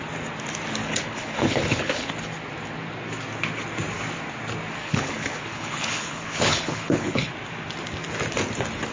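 Hands handling a taped cardboard box: scattered taps, knocks and crackles of cardboard and packing tape, loudest about one and a half seconds in and again around six and a half seconds in, over a faint steady hum.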